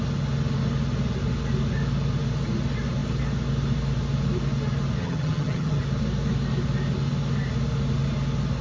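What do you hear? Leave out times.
A steady low mechanical hum, like a motor or engine running.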